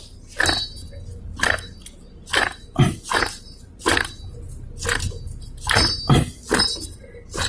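Worn front wheel hub bearing assembly from a 2003 Chrysler Town & Country, turned by hand off the vehicle, giving an uneven run of sharp metallic clicks, about one every half second to a second. The bearing's hum, the cause of the van's wheel drone, is only faintly heard.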